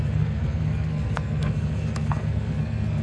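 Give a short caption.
Steady low machine hum, even and unchanging throughout.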